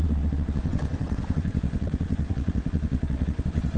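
Motorcycle engine running at low revs as the bike rolls slowly, with an even, rapid pulse from the exhaust.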